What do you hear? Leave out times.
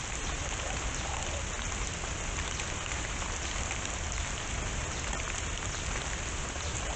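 Steady rain pattering on forest foliage.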